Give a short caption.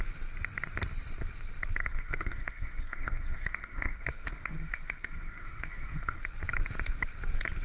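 Mountain bike descending a rough dirt and gravel trail.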